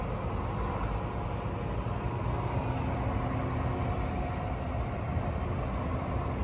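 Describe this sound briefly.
Steady rumble of a vehicle on the move, engine and road noise.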